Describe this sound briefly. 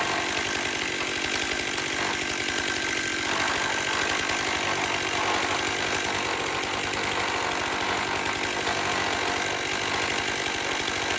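Stihl MS 661 two-stroke chainsaw engine running steadily on a Logosol F2 Plus chainsaw mill, at an even level with no breaks.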